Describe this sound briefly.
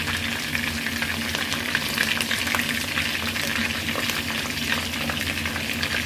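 Breaded chicken fillets shallow-frying in hot oil in a frying pan.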